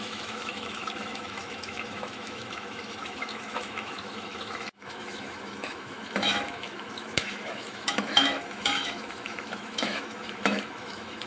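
Chopped onion sizzling in hot oil in a steel pot. In the second half a metal ladle stirs it, scraping and clinking irregularly against the pot.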